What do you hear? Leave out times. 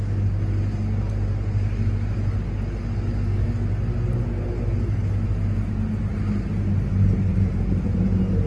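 A motor engine running steadily.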